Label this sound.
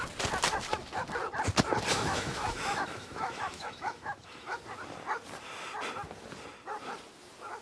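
cries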